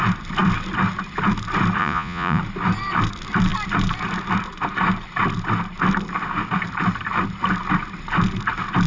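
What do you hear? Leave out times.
Choppy water rushing and slapping against the hull of an Optimist sailing dinghy under way, heard from a GoPro mounted in the boat, with frequent irregular knocks of waves hitting the hull and wind buffeting the microphone.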